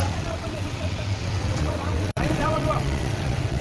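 Street noise: a steady low engine rumble of road traffic, with people's voices calling out now and then. The sound cuts out abruptly for an instant a little past two seconds in.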